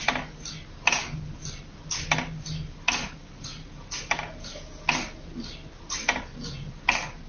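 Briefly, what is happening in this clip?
Wooden-gear wall clock ticking.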